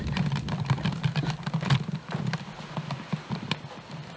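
Camcorder handling noise: an irregular run of quick clicks and knocks over a steady low hum, as the camera is moved about.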